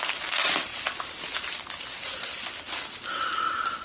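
Plastic packaging on new fishing rods crinkling and tearing as it is pulled open by hand, with the loudest rustle about half a second in.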